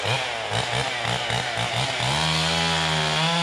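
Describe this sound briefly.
Gas chainsaw running, its engine speed wavering up and down.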